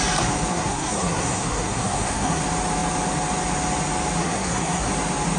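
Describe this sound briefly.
Miyano BNE-51SY CNC lathe running through its cycle.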